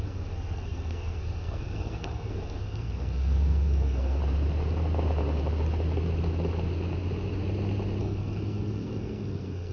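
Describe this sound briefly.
Steady rain with a few knocks and a sharp door slam.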